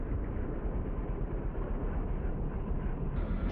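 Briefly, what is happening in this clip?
IAME X30 125cc two-stroke kart engine running hard at racing speed, heard on board the kart, loud and continuous.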